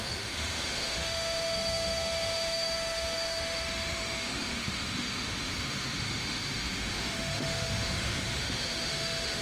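Elite electric air pump running steadily with a constant whine, sucking the air out of a large inflatable PVC boat fender through its valve to deflate it.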